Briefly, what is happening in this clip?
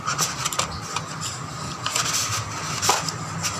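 Hands handling a phone box's cardboard and moulded plastic tray while taking out the earphones: scattered light clicks and rubbing, over a steady low hum.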